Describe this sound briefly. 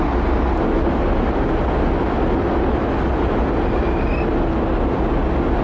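Steady low rumble with a rushing noise over it, from a large car ferry's engines and propeller wash as it manoeuvres in harbour.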